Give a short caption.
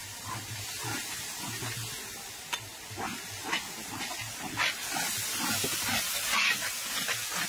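Chili and garlic paste frying in oil in a large steel wok.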